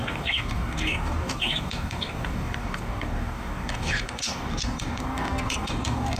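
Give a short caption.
Budgerigars chattering.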